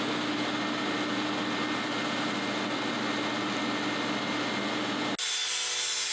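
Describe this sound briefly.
A steady power-tool whir with a faint steady hum, shifting slightly at each cut.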